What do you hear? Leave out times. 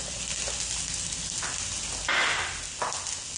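Sliced onions sizzling in hot oil in a stainless steel divided pot while a metal ladle stirs them, clinking and scraping against the pan.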